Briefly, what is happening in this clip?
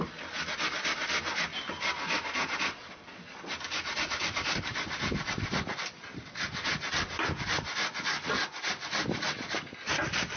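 Whole onion grated on a metal box grater.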